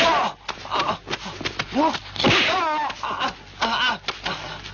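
Fight-scene sound: men's short shouts, grunts and cries, one wavering in pitch about two and a half seconds in, between several sharp slapping hits and whooshes.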